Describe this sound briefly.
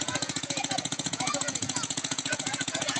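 A small engine running steadily with a fast, even knocking beat, with people's voices calling out over it now and then.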